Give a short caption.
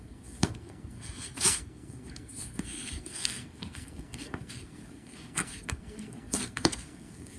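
Sticky slime being pulled by hand out of a plastic container: faint, irregular small clicks, crackles and tearing sounds as it sticks and comes away.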